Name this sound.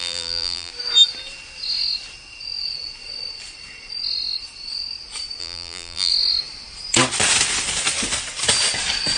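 bow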